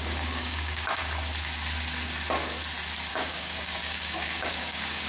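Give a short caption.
Diced chayote frying in hot oil in a kadai: a steady sizzle, with about a dozen light knocks scattered through it as a knife scrapes pieces off a wooden board into the pan and a spatula stirs them. The raw vegetable is in its first sauté to take off the raw smell.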